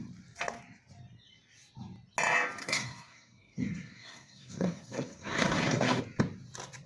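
Steel plate clattering and scraping as raw fish pieces are handled in it, in a few loud bursts with clinks between them.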